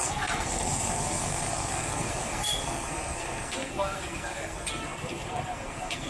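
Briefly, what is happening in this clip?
A metal ladle clinking and scraping now and then against a large iron kadai at a street food stall, over steady street noise with voices.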